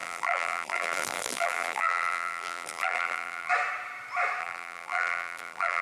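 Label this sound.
dog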